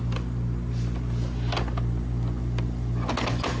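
Hard plastic graded-card slabs clicking against each other as a stack is handled and flipped through: a few scattered clicks, then a quick cluster near the end, over a steady low hum.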